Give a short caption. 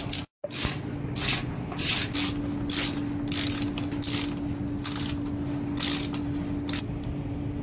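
Ratcheting hand tools clicking in irregular short runs as bicycle bolts are tightened.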